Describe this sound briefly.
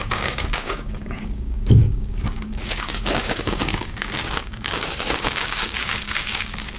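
Plastic shrink-wrap being pulled off a CD jewel case and crumpled in the hand: dense crinkling and crackling throughout.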